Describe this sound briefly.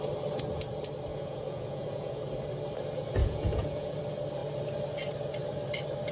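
Cooking at a gas stove: a steady hum runs under light clicks and clinks of cookware.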